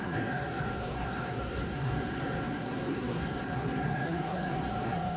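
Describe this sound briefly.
Heavy truck engine running steadily.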